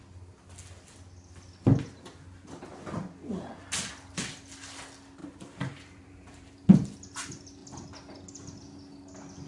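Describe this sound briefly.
Irregular knocks and clatters of gear being handled on and lifted off a small plastic Pelican Bass Raider boat, with its trolling motor and battery coming off; a few sharp bangs stand out. Under them runs a low steady hum, with faint high chirping.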